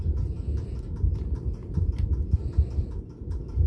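Small irregular clicks and taps of long fingernails on a plastic gel polish bottle as it is handled and its brush cap is twisted off, over a low steady rumble.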